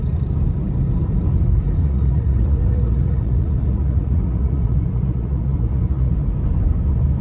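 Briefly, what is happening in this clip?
Car driving along a road, heard from inside the cabin.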